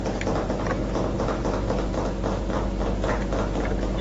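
Cutlery clicking lightly and repeatedly against a ceramic bowl as a mixture is stirred, about four to five ticks a second.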